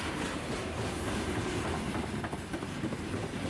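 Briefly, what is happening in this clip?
Freight train hopper wagons rolling past close by: a steady heavy rumble of wheels on rail, with the clickety-clack of wheels over rail joints.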